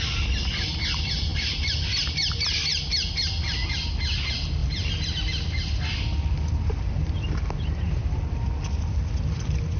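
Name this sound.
birds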